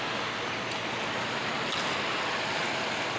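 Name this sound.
fishing reel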